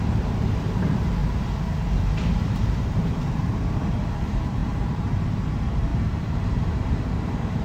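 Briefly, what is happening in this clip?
Heavy diesel construction machinery running steadily with a low rumble, and a few faint clicks and knocks over it.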